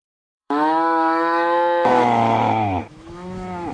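Cow mooing: after a short silence, one long steady moo, followed by a quieter moo that falls in pitch.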